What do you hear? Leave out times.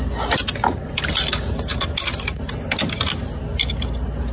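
Scattered sharp clicks, taps and scrapes of a metal pick and fingers working on a Toyota Camry's shift-cable end and its old bushing while it is being pried out, over a steady low hum and a faint high whine.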